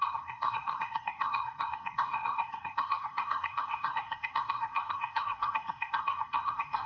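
Rhythmic bird-like chirping: short pitched chirps repeating evenly about three times a second, steady throughout.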